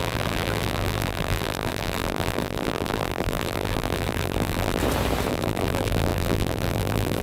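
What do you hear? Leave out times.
Steady rain falling on a wet paved street, with a low rumble coming and going underneath.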